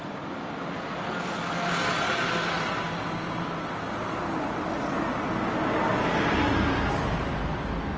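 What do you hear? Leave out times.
Double-deck buses and a double-deck coach driving past close by on a street, the engine and tyre noise swelling as each one passes.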